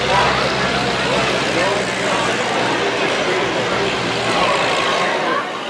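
Model T Ford race car's four-cylinder engine running steadily as it comes around the dirt track, with faint crowd voices behind it.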